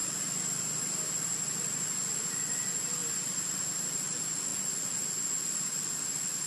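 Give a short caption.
Insects singing in a steady, high-pitched, unbroken drone.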